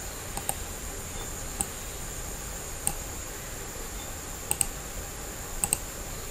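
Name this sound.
mouse clicks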